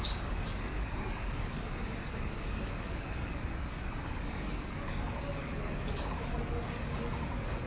BiHu Park, Taipei City - in the Park
Frogs sound, Insects sound, Birdsong, Traffic Sound, Aircraft flying through